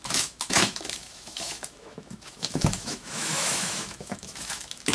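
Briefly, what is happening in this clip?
Packing tape and cardboard of a large shipping box being cut and pulled open: irregular crackling, crinkling and scraping with a few knocks.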